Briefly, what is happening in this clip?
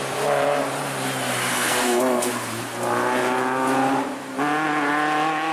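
Peugeot 309 GTI 16 rally car's engine revving hard, its pitch climbing through each gear and dropping at every shift or lift for a corner.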